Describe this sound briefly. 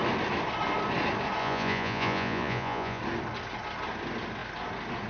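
Steam traction engine travelling along the road and heading away, its sound steadily growing fainter.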